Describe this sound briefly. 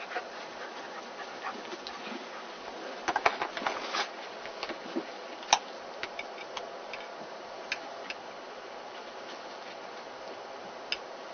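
Young German Shepherd puppies playing on grass.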